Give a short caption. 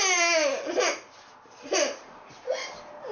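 A three-year-old girl crying in a tantrum: a long, high wail, a few short sobs.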